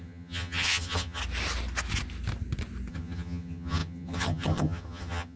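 Rustling, scraping handling noise from a handheld camera and a person moving, with a few sharp clicks near the end, over a faint steady low hum.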